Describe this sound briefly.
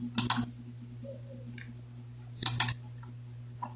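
A few sharp clicks: a single one.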